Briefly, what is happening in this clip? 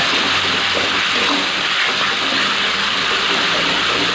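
Chili and tomato sambal paste frying in oil in a metal wok, sizzling steadily while a metal spoon stirs and scrapes through it.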